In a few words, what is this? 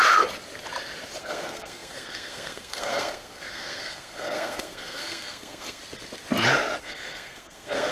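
gunshot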